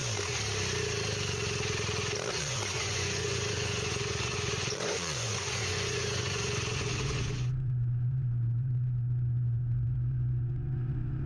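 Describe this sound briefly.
BMW R1200RT boxer twin through an Akrapovič silencer, revved in about three blips with the revs falling back after each.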